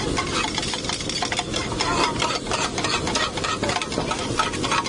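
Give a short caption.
Steel spatulas scraping and clanking quickly and repeatedly on a flat iron griddle while stir-frying rice, over the sizzle of frying.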